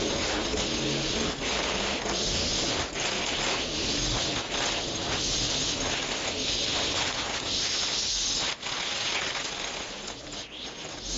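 String trimmer running, its nylon line cutting grass and weeds along the base of a timber fence, with a buzzing hiss that rises and falls as the head sweeps through the growth.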